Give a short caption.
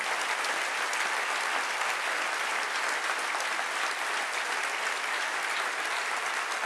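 Large audience applauding steadily for a long stretch.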